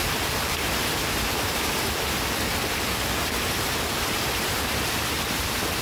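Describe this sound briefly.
Steady rain falling on leafy trees: an even, unbroken hiss.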